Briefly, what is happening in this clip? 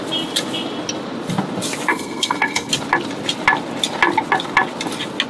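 Wooden pestle knocking and scraping in a large clay mortar as a salad is pounded and tossed.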